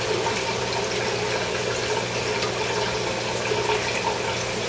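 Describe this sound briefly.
Water bubbling and trickling in an aquaponics fish tank over a steady low hum.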